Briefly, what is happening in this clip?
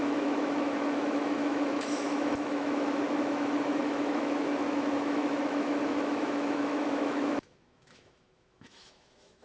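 Steel parts and clamps clanking and ringing against a steel fixture table, with several sharp metallic knocks.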